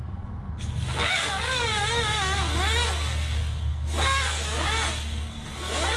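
A 90-degree angle grinder with a 3-inch 36-grit disc, fed by an air hose, grinding the hard molded edges off a pre-molded foam seat cushion. It comes in with a hiss about half a second in, and its whine sags and climbs again and again as the disc is pressed into the foam and eased off, with a short break near the middle. A steady low hum runs underneath.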